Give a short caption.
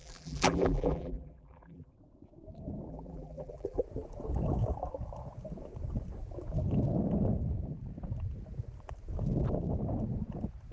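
Water heard through a submerged action camera.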